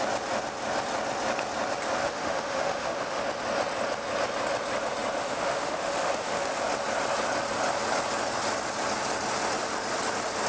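Brush Type 4 (Class 47) diesel locomotive D1566 idling steadily at a standstill, its Sulzer twin-bank 12-cylinder engine running with an even hum.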